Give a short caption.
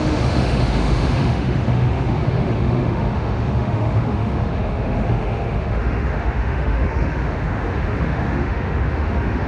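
Electric passenger trains rolling along the tracks of a rail yard: a steady rumble of wheels on rails with a wash of city traffic noise.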